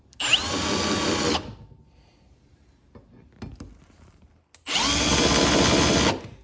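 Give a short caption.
Drill press running.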